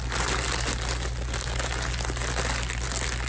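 Clear plastic packaging bag crinkling and rustling as it is handled.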